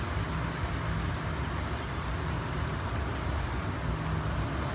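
Steady low rumble and hiss of wind and moving river water below a dam, with a faint steady hum underneath.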